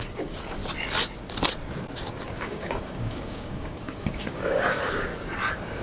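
Pens scratching on paper and paper rustling, with a cluster of short sharp scratches about half a second in and a softer rustle near the end.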